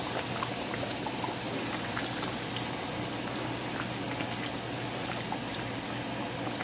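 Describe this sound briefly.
Thick coconut-milk chicken curry bubbling in a stainless steel pan, a steady dense patter of popping bubbles as the sauce cooks down to thicken.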